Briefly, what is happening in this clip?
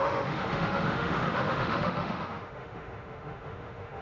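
Norfolk & Western #475's freight train rolling by, its boxcar wheels clicking over the rail joints.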